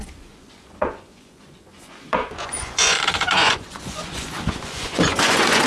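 Objects being rummaged through on a cluttered shed floor: a couple of single knocks, then from about two seconds in irregular scraping, knocking and plastic-bag rustling.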